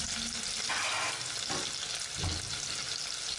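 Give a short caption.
Spice-marinated chicken pieces sizzling and crackling as they shallow-fry in hot oil in a wok, with small spitting pops throughout.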